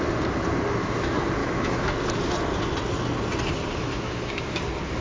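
Passenger train coach riding at speed, heard from inside the car: a steady rumble of wheels on rail, with one sharper knock about a third of half a second in and a few light clicks later.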